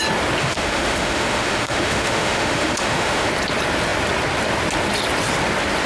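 Steady rush of a shallow rocky river, with sharp wet mouth clicks from lip-smacking and chewing about once a second.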